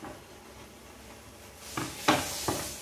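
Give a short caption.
A nylon spatula clattering and scraping against a non-stick dosa tawa and a plate.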